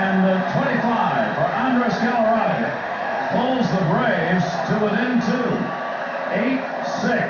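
A man speaking: broadcast commentary played through a television's speaker.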